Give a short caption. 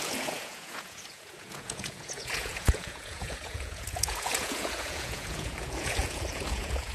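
Small waves washing in against the shore and floating debris.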